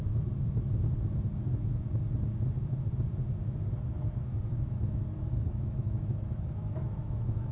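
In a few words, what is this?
rumble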